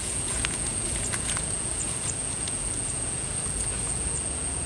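Footsteps on a grassy pond bank with a few short sharp clicks, over a steady high-pitched whine.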